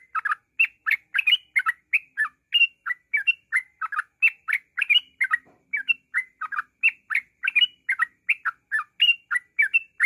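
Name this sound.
bulbul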